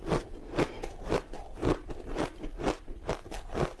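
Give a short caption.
Crushed ice being chewed close to a clip-on microphone.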